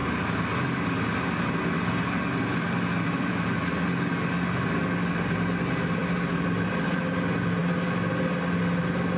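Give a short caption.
Looped electric guitar through effects, forming a dense, steady ambient drone of several held tones with no beat.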